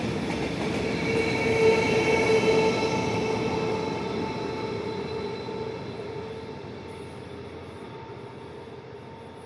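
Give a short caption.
Freight train running past.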